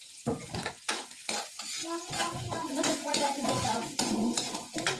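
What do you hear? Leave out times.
Chopped onion and garlic sizzling in hot oil in a metal wok, stirred by a metal spatula that scrapes and clicks against the pan many times.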